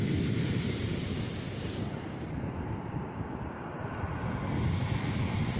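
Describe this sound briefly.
Wind buffeting the microphone in a steady low rumble, over the hiss of surf breaking and washing up the beach.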